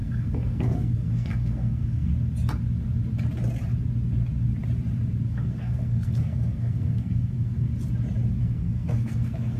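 A steady low hum, with a few faint taps and knocks scattered through it.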